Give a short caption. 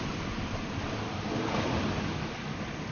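Sea surf washing in steadily, with wind on the microphone.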